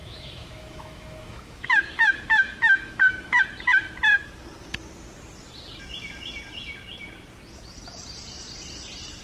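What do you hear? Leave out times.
Turkey yelping.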